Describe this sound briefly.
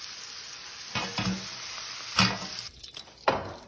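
Food frying in oil in a skillet: zucchini noodles and mushrooms sizzling with a steady hiss. Tongs click and knock against the pan at irregular moments as the noodles are tossed.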